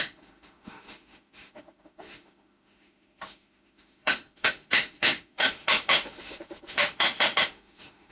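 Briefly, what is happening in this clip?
Sharp metallic clicks and snaps from a hand rivet gun being squeezed on a motorcycle muffler's steel casing.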